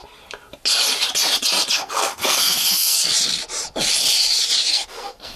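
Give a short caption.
A man imitating Iron Man's jet thrusters with his mouth: long breathy hissing whooshes with short breaks between them.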